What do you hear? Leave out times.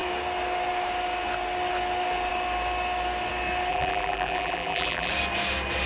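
QT5 HVLP spray turbine running with a steady whine.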